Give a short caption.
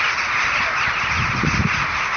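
A huge flock of rooks cawing all at once, a dense continuous din as thousands gather to roost at dusk.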